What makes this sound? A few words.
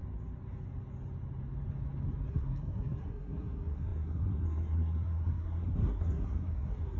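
car interior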